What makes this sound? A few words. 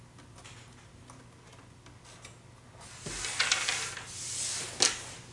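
dice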